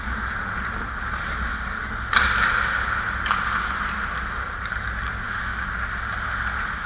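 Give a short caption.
Ice-hockey rink sound.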